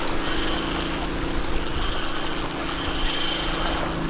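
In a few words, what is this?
wind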